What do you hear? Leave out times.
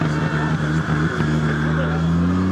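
Audi Quattro rally car's turbocharged five-cylinder engine revving up and down in long swells, several times, as the car sits stuck off the road on grass trying to drive out. Voices of people around the car.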